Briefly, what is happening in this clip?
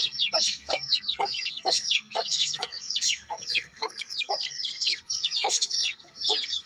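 Aseel chick peeping rapidly and without pause.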